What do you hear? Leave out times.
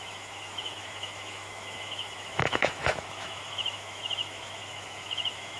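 Crickets chirping in short pulsed trills over a quiet background, broken by a few sharp knocks.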